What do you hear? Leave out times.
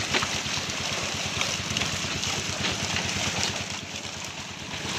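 Water splashing as a dense mass of fish thrashes in a shallow net enclosure, a steady rain-like patter. A few louder splashes stand out from fish being handled and dropped into metal trays.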